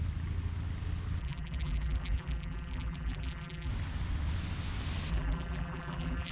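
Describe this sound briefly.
Wind buffeting the camera microphone as a steady low rumble.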